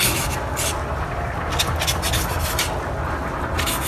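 A kitchen knife slicing raw chicken breast on a foam meat tray, with a few short scratchy strokes as the blade scrapes the foam, over a steady low rumble.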